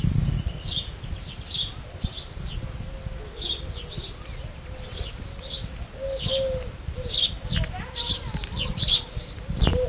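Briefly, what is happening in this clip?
Wild birds chirping and singing in short high calls throughout.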